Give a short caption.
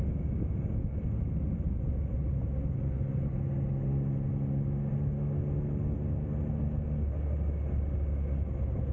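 Motorcycle engine running under way, its pitch shifting in steps as the throttle and gears change on a winding road, over a steady low rumble of wind.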